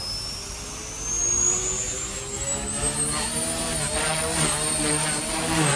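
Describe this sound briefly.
Align T-Rex 300X electric RC helicopter spooling up.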